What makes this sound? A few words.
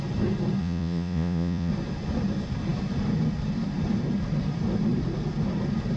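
steam locomotive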